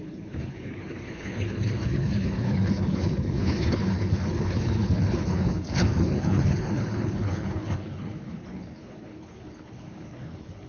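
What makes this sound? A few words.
construction machinery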